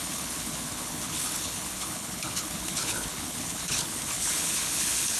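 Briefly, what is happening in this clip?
Chicken pieces sizzling on a hot gas grill, a steady hiss, with scattered sharp clicks of metal tongs against the grill grates as the pieces are turned.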